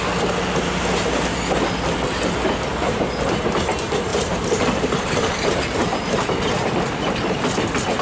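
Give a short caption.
Passenger cars of a train rolling past at close range.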